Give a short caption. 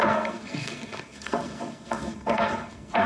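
Oracle cards being handled on a table.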